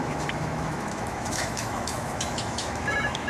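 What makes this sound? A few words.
dog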